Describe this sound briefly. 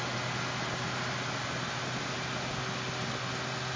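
Toyota Land Cruiser 200 being winched out of a river: its engine drones steadily, with a thin steady whine above it, and the pitch does not change.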